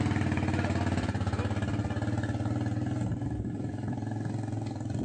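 Small motorcycle engine running, then pulling away under the two riders and growing fainter as it rides off.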